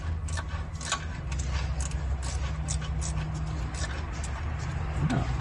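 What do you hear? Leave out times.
Irregular light metallic clicks and taps of hand tools on fasteners as screws are snugged down on the engine, over a steady low hum.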